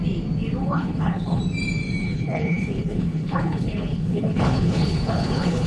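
Bombardier Movia C951 metro train running into a station, heard from inside the carriage as it comes to a stop. A steady low hum runs under a high squeal that glides in pitch about two seconds in, and a louder rush of noise comes near the end.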